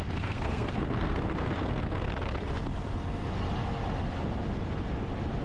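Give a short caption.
Wind buffeting the microphone of a moving motorcycle, with the engine and road noise running steadily underneath.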